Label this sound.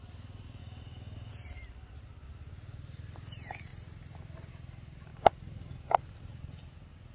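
animal call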